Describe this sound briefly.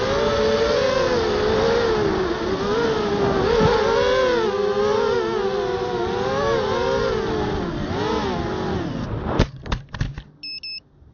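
The motors and propellers of a 250-size FPV racing quadcopter, heard close from its onboard camera, whining with the pitch rising and falling as the throttle changes.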